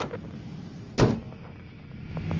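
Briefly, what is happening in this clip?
2000 Toyota Tacoma's engine idling steadily.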